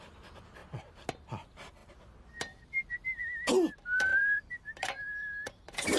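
Mr Bean whistling: a thin, high tone that wavers and then holds steady for about three seconds, among scattered light taps and clicks. A loud rushing burst with a voice-like tone comes near the end.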